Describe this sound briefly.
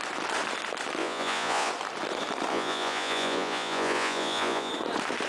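Many fireworks and firecrackers going off together across a neighbourhood: a dense, unbroken crackle of rapid pops and bangs that never lets up.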